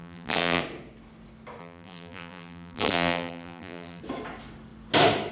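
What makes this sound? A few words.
wooden panel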